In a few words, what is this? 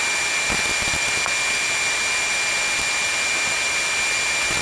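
handling noise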